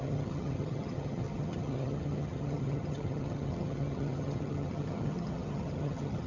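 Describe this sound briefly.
Steady low machinery hum without let-up.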